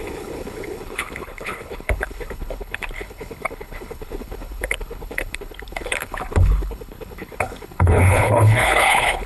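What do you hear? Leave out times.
Water splashing and sloshing against a small fishing boat.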